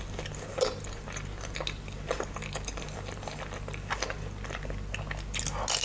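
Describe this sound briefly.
Close-miked eating: bites crack through the hard chocolate coating of a banana-shaped bar, with chewing and scattered crisp crunches.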